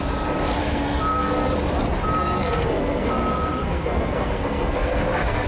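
A vehicle's reversing alarm beeping four times, about once a second, each beep a steady half-second tone, over a low engine rumble; the beeping stops about three and a half seconds in.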